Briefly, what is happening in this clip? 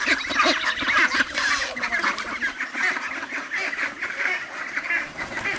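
A flock of domestic ducks quacking, with many short calls overlapping continuously.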